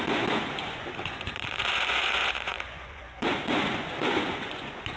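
Aerial fireworks going off: a few sharp bangs, then a couple of seconds of dense crackling, then another cluster of loud bangs about three and a half seconds in.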